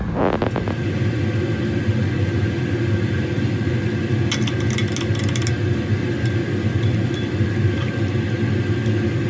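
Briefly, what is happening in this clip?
Steady ventilation fan hum in a chemistry lab.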